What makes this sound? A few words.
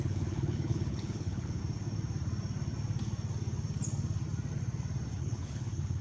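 vehicle engine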